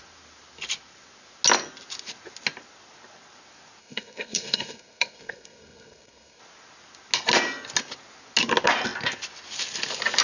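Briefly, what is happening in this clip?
Chrome steel sockets and hand tools clinking and clicking against each other and the tin case as they are picked up, handled and set back down.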